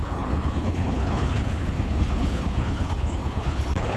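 Motorcycle on the move: a steady rumble of engine and wind noise buffeting the microphone.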